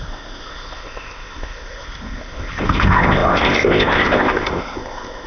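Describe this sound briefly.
Scuba diver breathing through a regulator underwater.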